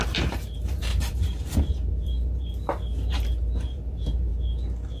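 A few sharp taps and faint rustling, typical of tarot cards being handled and laid down. From about two seconds in, a short high chirp repeats about two to three times a second.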